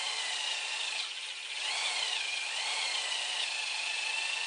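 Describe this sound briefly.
Electric drill driving a Lenox 1 3/4-inch hole saw through a metal CNC end plate, the motor whining steadily as the saw cuts. The pitch wavers up and down as feed pressure changes.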